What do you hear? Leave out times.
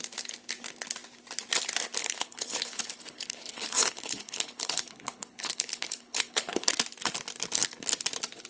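Foil wrapper of a Bowman Chrome baseball card pack crinkling and tearing as it is peeled open by hand, a run of irregular crackles.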